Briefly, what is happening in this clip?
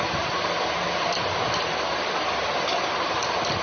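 Scattered faint, sharp clicks as hands divide dough into small balls over a steel bowl, over a steady background hiss.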